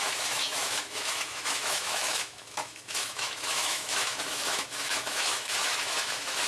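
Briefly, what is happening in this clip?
Black plastic shipping mailer bag crinkling and rustling continuously as hands rummage inside it, with a couple of brief pauses.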